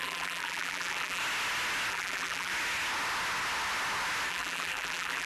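FPV quadcopter's motors and propellers heard through its onboard camera microphone: a loud, steady hiss of wind and prop wash with a thin motor whine held at one pitch, dipping slightly about half a second in.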